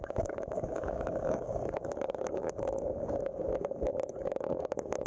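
River current heard underwater through a submerged camera: a muffled, steady rush with many small crackling clicks.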